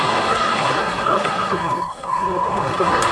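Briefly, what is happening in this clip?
TXT RC truck's electric drive motors and gearboxes whining as it crawls through brush, the pitch rising and falling with the throttle.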